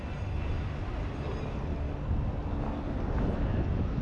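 Busy street ambience: a steady low rumble of road traffic, with wind buffeting the microphone.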